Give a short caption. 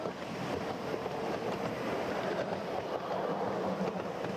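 Miniature railway passenger cars running along the track: a steady rumble of small steel wheels on the rails with irregular clicks over the rail joints.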